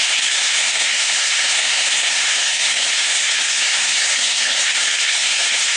Sound effects > Natural elements and explosions
Waterfall Trickle
Small waterfall in a stream trickling over rocks and sticks. Captured with a Rode NTG-3.
bubbling, creek, flow, flowing, gurgle, liquid, river, splash, splashing, stream, trickle, trickling, water, waterfall